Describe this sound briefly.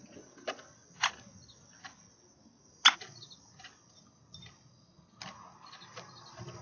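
Great spotted woodpecker visiting a wooden feeder shelf: a series of sharp, irregular ticks and knocks.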